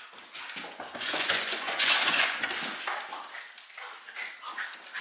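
A Belgian Malinois's claws clattering and skittering on a hardwood floor as it scrambles and runs, loudest from about one to three seconds in, then fainter.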